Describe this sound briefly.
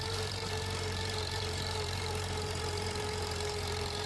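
Farmall M tractor's four-cylinder engine being started.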